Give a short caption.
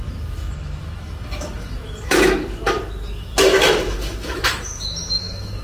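Metal cookware clattering as a frying pan is handled and lifted from a stack of pans: three clanks.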